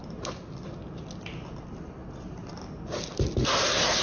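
Puffed rice being stirred with a spatula in a mixing bowl, coated in melted white chocolate. It is quiet at first, then about three seconds in come two knocks and a dense crunching rustle as the stirring starts.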